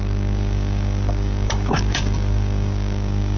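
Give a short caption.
Computer keyboard keys clicking in short irregular clusters as text is typed, over a faint steady low hum.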